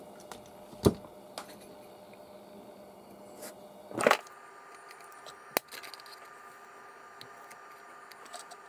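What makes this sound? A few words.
sheet metal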